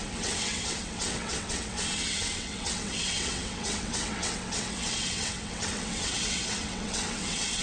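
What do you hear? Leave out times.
Toy stuffing machine running with a steady motor hum while its nozzle blows fibre filling into a plush toy in rapid, repeated hissing bursts of air.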